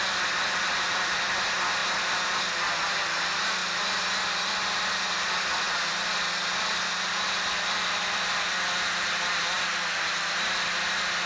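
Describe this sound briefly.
Multirotor drone's electric motors and propellers buzzing steadily, close to the microphone, with a high whine over a low hum. The pitch shifts slightly as the throttle changes.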